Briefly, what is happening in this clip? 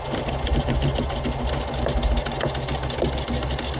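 Metal band clamps on an aircraft avionics extract fan being unfastened with hand tools.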